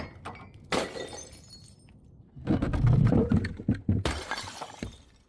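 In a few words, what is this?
glass bottle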